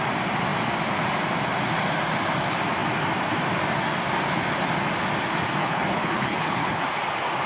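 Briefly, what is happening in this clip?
Water rushing steadily over a concrete weir spillway and churning in the pool below, a loud unbroken noise.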